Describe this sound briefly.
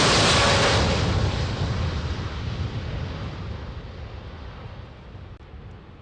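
Boeing 777X's two GE9X turbofans at takeoff thrust: a steady fan whine over a roar.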